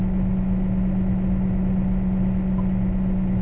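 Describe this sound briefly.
John Deere 6170R tractor idling, heard from inside the cab as a steady drone with a strong, unchanging low hum.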